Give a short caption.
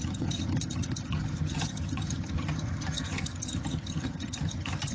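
Whippet growling, low and drawn out, with her teeth bared.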